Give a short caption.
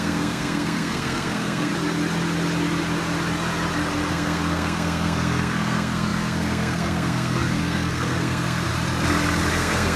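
ROLL-STRIPPER RO-2 self-propelled floor stripper running steadily, its motor humming under a scraping rush as the blade lifts cork granulate underlay off the floor and rolls it up.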